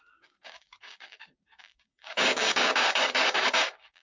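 Spirit box sweeping through radio frequencies: short choppy snippets of static, then about two seconds in a loud rush of static that stutters at several pulses a second for about a second and a half.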